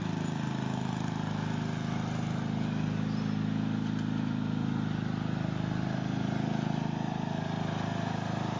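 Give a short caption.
The 12-horsepower Briggs & Stratton engine of a 1997 KGro PowerPro riding lawn tractor running steadily while the tractor is driven, its note rising and falling slightly now and then.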